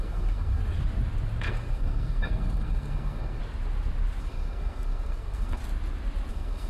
lockerer kanaldeckel auf dem fussgänger trottoir, verkehrslärm, gesprächfetzen und schritte, nachmittags mit böigen winden
soundmap nrw: social ambiences/ listen to the people - in & outdoor nearfield recordings